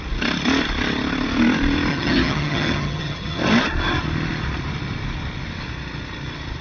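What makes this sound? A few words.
motorcycle engine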